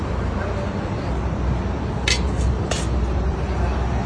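Steady low rumble of street traffic, with two sharp clicks a little over two and about three seconds in: a metal spoon knocking against a clay bowl while ground dried shrimp is spooned out.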